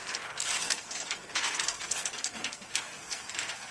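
Shuffling and rustling of people moving around a room, with many quick sharp clicks throughout.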